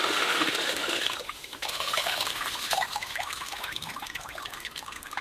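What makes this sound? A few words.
pouring water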